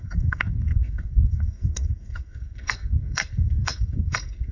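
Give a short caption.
Hammer blows on stone, as in stone dressing for a drystone wall.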